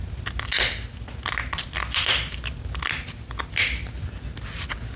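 Pressure-flaking a notch into a stone arrowhead with a flattened-nail notching tool: a run of sharp clicks and crackles as small flakes pop off the edge, about six in a few seconds.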